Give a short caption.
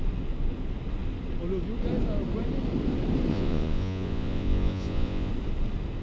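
Wind buffeting the camera microphone in paraglider flight.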